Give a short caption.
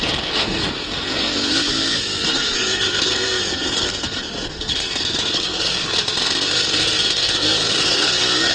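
Vintage motocross bike's engine heard from a camera on the bike, revving up and falling back again and again as the rider accelerates and shuts off around the track. It drops away briefly several times, and a steady loud hiss runs under it.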